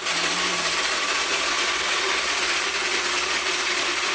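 Electric kitchen appliance motor running steadily while grinding ice into shaved ice. It is loud, and it starts and cuts off abruptly.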